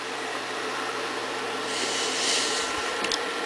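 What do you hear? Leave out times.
Steady hum and whir of a Sun Ultra 10 workstation running.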